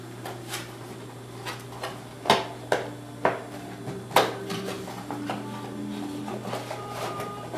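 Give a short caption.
A small cardboard box being handled and opened by hand: cardboard flaps rubbing and scraping, with scattered taps and knocks.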